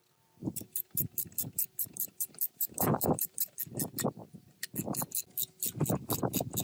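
A socket ratchet clicking in quick, even runs as it turns the nut on a minibike's rear chain adjuster, with a few dull metal knocks in between.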